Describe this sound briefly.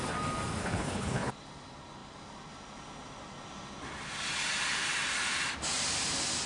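Steam locomotive hauling a line of freight trucks. It opens with fast, regular chuffing.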